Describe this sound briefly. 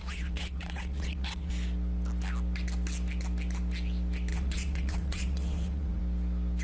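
Talking budgerigar chattering in quick high-pitched chirps and clicks, over a loud steady electrical hum.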